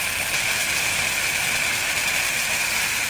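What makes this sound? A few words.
hand flare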